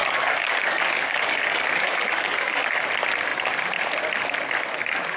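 Large crowd of schoolchildren clapping, a steady dense patter of many hands, easing slightly near the end.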